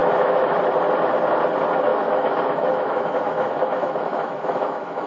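Pillar drill running with its bit cutting into metal under hand feed, the bit wetted with glycerol as cutting fluid; a steady grinding machine noise that eases a little near the end.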